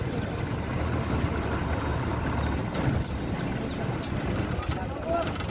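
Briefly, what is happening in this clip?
Bus stand traffic noise.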